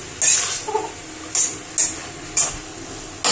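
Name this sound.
spatula and wok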